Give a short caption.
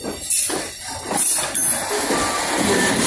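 Covered hopper cars of a freight train rolling past on curved track: steel wheels squealing against the rail in short high-pitched bursts several times, over a steady rumble with sharp knocks from the wheels.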